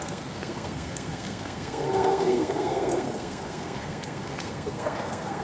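Mantled howler monkey calling: a low, drawn-out moaning call about one and a half seconds in, lasting just over a second, with a shorter, fainter one near the end.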